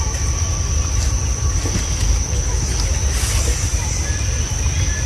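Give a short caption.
Outdoor ambience: a steady high-pitched insect drone over a low rumble.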